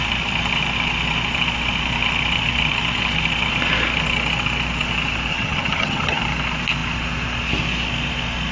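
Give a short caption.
Homemade simple DC motor running.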